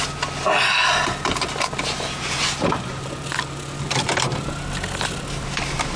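Car seatbelt being put on: a rustle of the webbing being drawn out about half a second in, then the buckle clicking into its latch with a few more light clicks and rattles, over the steady hum of the car's engine idling.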